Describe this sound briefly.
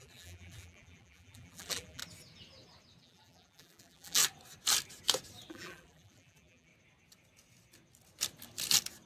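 Raw green mango being pared and cut against a boti's curved iron blade: scattered sharp scraping strokes with quiet gaps between them.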